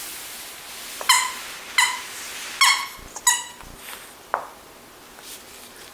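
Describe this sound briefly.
Squeaker in a plush rabbit dog toy squeaking as a puppy chews it.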